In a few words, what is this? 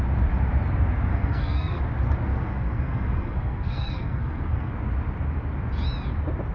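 animal call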